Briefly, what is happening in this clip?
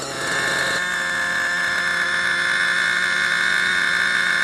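Align T-Rex 600N RC helicopter's nitro glow engine running at a high, steady whine.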